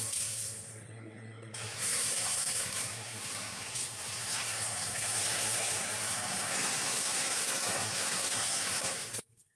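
Water pouring in a steady stream into a steel saucepan holding sugar, stopping abruptly near the end.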